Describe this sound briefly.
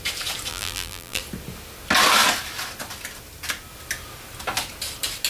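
Steel trowel scraping wet mortar out of a mold and into a plastic bucket: a run of short scrapes and clicks.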